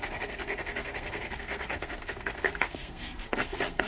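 Water-soluble colouring pencil scratching across watercolour paper in quick, short shading strokes, faint and rhythmic at several strokes a second.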